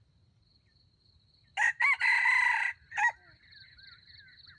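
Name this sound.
rooster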